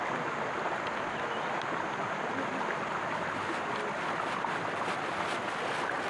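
Shallow stream water running steadily over rocks, with a couple of small clicks.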